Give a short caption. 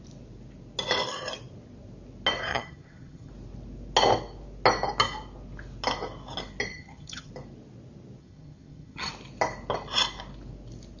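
Metal spoon and fork clinking and scraping on a ceramic plate as fried rice is scooped up, in scattered irregular clicks, with soft chewing in between.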